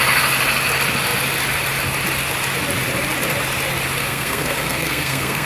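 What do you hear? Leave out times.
HO scale Athearn Genesis Union Pacific FEF-3 4-8-4 model steam locomotive and its passenger cars running past on the track.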